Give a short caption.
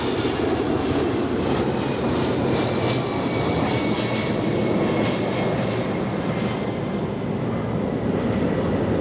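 Boeing 767-300ER twin-jet airliner on landing approach, flying low overhead: a loud jet engine rush with steady whining tones.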